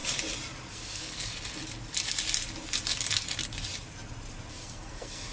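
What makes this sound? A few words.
plastic packet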